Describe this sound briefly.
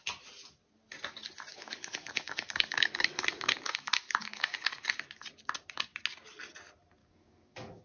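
A stir stick rattling and scraping in a small plastic tub of black cell activator paint, handled in nitrile gloves: a few single knocks.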